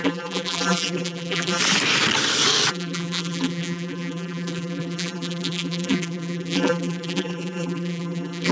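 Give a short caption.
Frozen-meal cardboard carton and plastic tray being handled.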